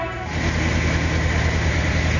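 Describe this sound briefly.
Diesel engine of a Tecnotren light-rail railcar running with a steady low throb.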